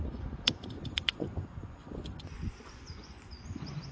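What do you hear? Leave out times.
Kitchen knife cutting slits into raw red potatoes.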